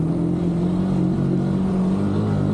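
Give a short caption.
Motorcycle engine running steadily.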